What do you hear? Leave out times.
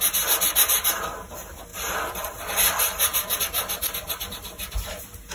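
Black Sharpie marker tips scribbling on paper as two people colour in solid areas of their drawings, a soft scratchy rubbing made of many quick back-and-forth strokes.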